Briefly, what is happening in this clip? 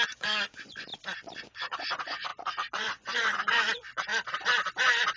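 Broody mother hen clucking steadily and rapidly in wavering calls, with her chicks cheeping.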